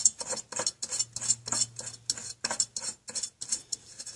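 A new PurolatorONE oil filter being spun onto its threaded stud by hand: a quick run of short rasping strokes of hand against the metal filter can, about three or four a second, thinning out near the end as it snugs up.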